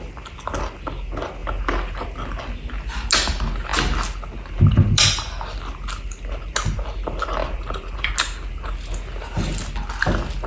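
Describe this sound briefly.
Close-miked eating: crisp bites into raw cucumber and chewing, with irregular sharp crunches between quieter wet chewing sounds.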